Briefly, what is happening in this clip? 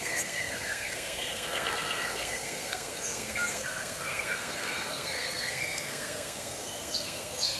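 Scattered birdsong and chirps from several birds, faint.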